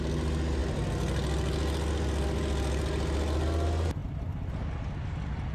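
Lifted mud truck's engine running at a steady, held rev while stuck in a deep mud hole, then an abrupt switch a little over three seconds in to a quieter, rougher engine rumble.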